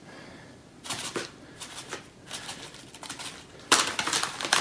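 Light brown soft sugar shaken from its packet into a plastic mixing bowl: the packet rustling and the sugar falling in, in several short bursts, the loudest a little before four seconds in.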